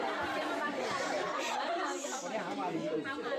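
A group of children chattering, many voices talking over one another, dying down just before the end.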